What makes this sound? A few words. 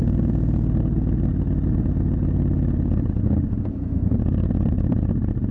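motorcycle engine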